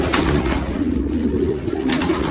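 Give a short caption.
A flock of domestic pigeons cooing, many low coos overlapping into a steady chorus, with scattered short splashes and flutters from birds bathing in water.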